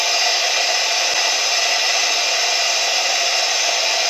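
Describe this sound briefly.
Portable gas lantern burning with a steady hiss.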